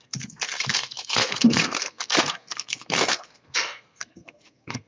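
Foil wrapper of a hockey card pack crinkling and tearing open in a dense run of loud noisy bursts lasting a few seconds, then a few soft clicks as the cards are thumbed through near the end.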